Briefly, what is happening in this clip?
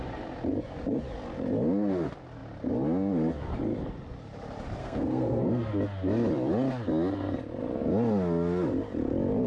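KTM 85 two-stroke dirt bike engine revving up and down over and over as the throttle is worked on and off along a tight trail, its pitch climbing and dropping in quick sweeps.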